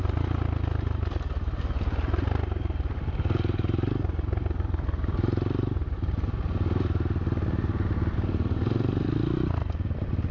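SSR125 pit bike's 125 cc four-stroke single-cylinder engine running under way as it is ridden along a trail, the throttle opened and eased several times so the engine note swells and drops every second or two.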